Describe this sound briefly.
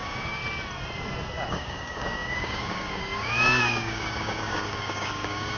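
A dog whining: a high, wavering whine throughout.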